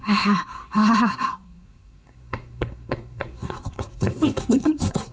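Two short breathy vocal grunts, a brief pause, then a quick irregular run of light clicks and taps with a few small vocal noises, as the Lego pig figure walks across a wooden floor.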